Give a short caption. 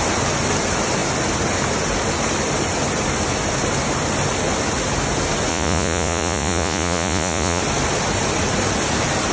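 Floodwater rushing steadily through a debris-clogged metal drain grate, a constant even roar of falling water.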